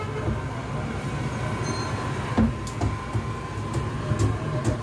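A paint can's lid being worked open by hand: a few sharp clicks and one louder knock about two and a half seconds in. A steady low rumble runs underneath.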